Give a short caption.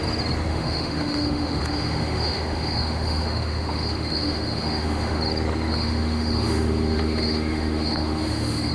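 Night insects chirping in a steady, evenly pulsing high trill, over a low steady mechanical hum.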